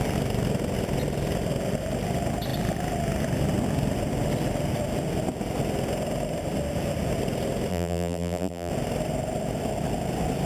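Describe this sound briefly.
Kart engine running hard, heard from on board, its pitch rising and falling again and again through the laps.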